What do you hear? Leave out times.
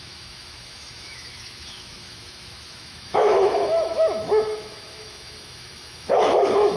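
A guard dog barking at a black bear: two volleys of several quick barks.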